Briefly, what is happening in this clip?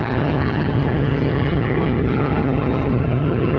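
Virgin Atlantic Airbus A330 jet airliner climbing out after takeoff, its engines at takeoff power.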